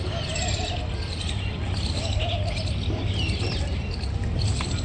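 Birds chirping in the background: scattered short, high chirps and trills over a low steady hum.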